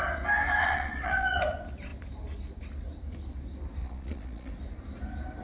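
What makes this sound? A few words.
rooster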